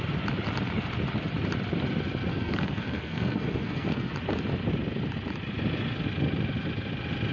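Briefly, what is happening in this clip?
Wind buffeting the microphone and a motorcycle's running noise as it rides over a rough dirt and gravel road, with scattered knocks and rattles from the bumps.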